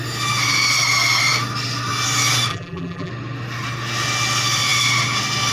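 Bandsaw blade cutting a small wood blank: a rasping cut from about half a second to nearly three seconds in, then a second cut starting about four seconds in, over a steady hum.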